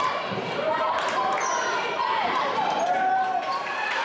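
Basketball game in a gym: a ball bouncing on the hardwood floor in scattered sharp thuds that ring in the hall, with players and spectators shouting over it.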